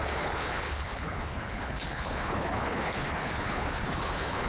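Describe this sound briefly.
Small Mediterranean waves breaking and washing up on a pebble-and-sand shore.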